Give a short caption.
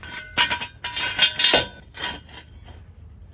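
Steel ratcheting jack stand being set in place and its ratchet column pulled up.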